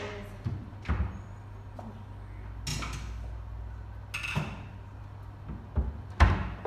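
Kitchen wall-cupboard doors knocking shut and crockery clattering as a bowl is taken down and set on the counter: about six sharp knocks, the loudest at the very start and about six and a half seconds in.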